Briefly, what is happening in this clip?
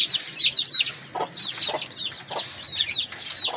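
A flock of caged small parrots, lovebirds and budgerigars, chattering together: a dense, continuous stream of short, high, rapid chirps, with a few soft knocks in between.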